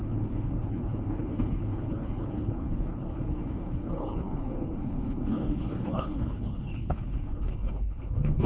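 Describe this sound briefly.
Steady road and engine rumble inside a moving car.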